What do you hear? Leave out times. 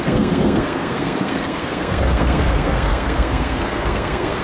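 Steady heavy rain with low rolling thunder.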